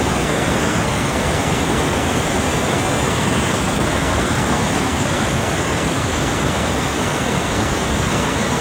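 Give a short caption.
Whitewater rapids of a glacier-fed mountain river rushing over and between marble rocks.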